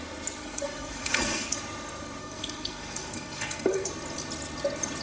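Liquid trickling from a glass jar through a funnel into a glass side-arm filter flask, with faint glass clicks.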